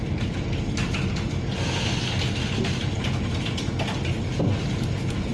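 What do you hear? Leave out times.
Steady background noise with a low hum, with a few scattered clicks and knocks.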